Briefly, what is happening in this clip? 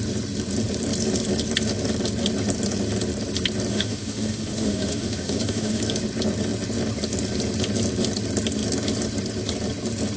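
Tap water pouring steadily into a stainless steel kitchen sink, splashing and bubbling into the water pooled in the basin.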